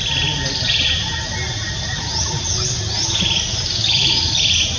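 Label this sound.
animal calls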